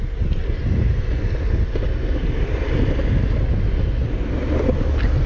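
Loud, steady wind buffeting on an action camera's microphone as it moves along at riding speed.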